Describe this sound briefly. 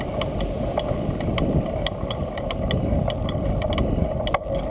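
Bicycle being ridden along a concrete pier, heard from a camera mounted on the bike: a steady rumble with a constant hum and frequent small rattling clicks from the moving bike.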